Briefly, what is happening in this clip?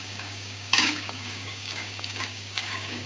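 Dried anchovies coated in tapioca starch frying in hot oil in a wok: a steady sizzle.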